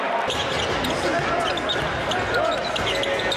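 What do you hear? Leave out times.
Basketball game sounds in an arena: a crowd murmuring throughout, with sneakers squeaking on the hardwood floor many times and a basketball bouncing.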